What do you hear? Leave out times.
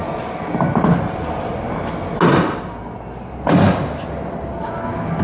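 A series of irregular knocks and bumps against the frame of a glass pane set in a drywall wall, as the fit in the shimmed channel is tried.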